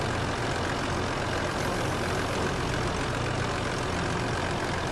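Caterpillar telehandler's diesel engine running steadily close by as its boom works a bale grab: an even low engine hum under a broad mechanical noise, with no change in pace.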